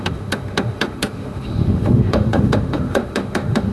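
Rapid, evenly spaced taps on a hard surface: a run of five at about four a second near the start, then after a pause a quicker run of about nine, with faint voices underneath.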